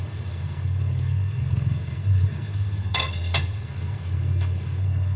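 A steady low electrical or motor hum runs throughout. About three seconds in come two short, sharp clicks as spices are tipped off a plate into a bowl of gram flour.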